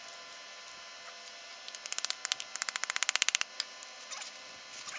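Wooden dowel tamping fill down inside a small PVC rocket casing: a quick run of sharp taps, about ten a second for a second and a half, starting about two seconds in, over a faint steady hum.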